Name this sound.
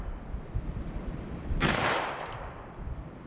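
revolver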